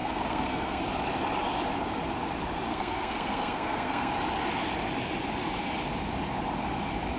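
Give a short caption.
Boeing 737-500's CFM56 turbofan engines running at taxi power as the jet rolls past close by: a steady rush with a whining tone.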